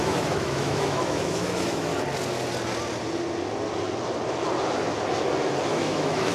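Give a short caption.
Winged dirt-track sprint cars' V8 engines running at racing speed, their pitch rising and falling in waves as they rev down the straights and lift through the turns.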